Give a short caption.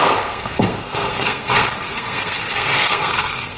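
Scattered soft rustles and light knocks of paper towel wiping up spilled, foamed-over soda on a counter.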